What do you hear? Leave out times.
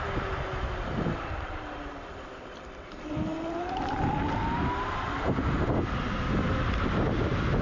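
Electric scooter's hub motors whining under heavy wind rush on the microphone.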